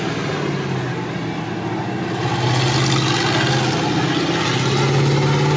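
Monster truck's engine running loud, swelling twice as it is revved up, with a rough noisy wash over a steady low drone.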